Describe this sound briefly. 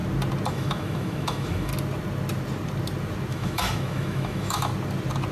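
Irregular plastic clicks and taps from hands handling a plastic remote-control toy car while fitting its battery.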